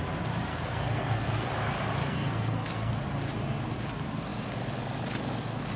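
A steady low motor drone, with a thin, steady high-pitched whine above it.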